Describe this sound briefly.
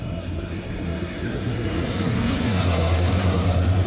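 Buses driving past in a procession, their engines and tyres swelling and fading as each one goes by.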